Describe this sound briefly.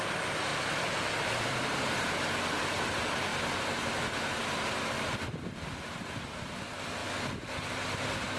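Tractor engine running steadily under load while pulling a puddling harrow through a flooded rice paddy.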